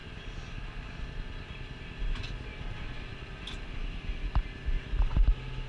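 New Holland tractor engine running steadily, heard from inside the cab. A few short knocks and thumps come about four to five seconds in, the last the loudest.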